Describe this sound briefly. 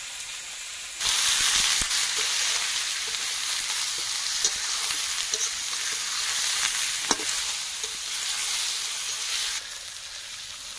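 Snakehead fish pieces sizzling in hot oil in an iron kadai, stirred and scraped with a metal spatula.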